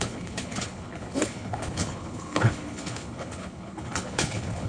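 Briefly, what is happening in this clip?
Two sheepadoodles playing rough together: scattered clicks and scuffles of claws and paws on a rug and hardwood floor.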